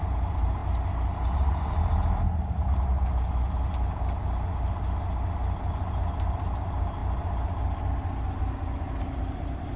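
A Volvo VNL780 semi truck's diesel engine idling steadily, heard from inside the cab.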